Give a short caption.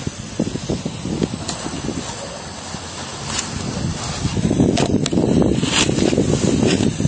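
Footsteps and rustling on dry grass, with handling noise from a hand-held camera held close to the ground.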